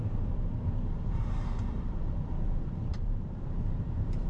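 Mercedes-Benz Actros SLT heavy-haul truck's diesel engine heard from inside the cab, running with a steady low rumble as the truck creeps forward. A brief hiss comes about one and a half seconds in.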